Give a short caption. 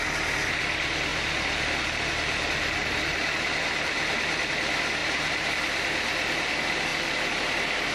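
Band sawmill running steadily with the blade turning idle, not yet cutting, as a teak log is set on the carriage.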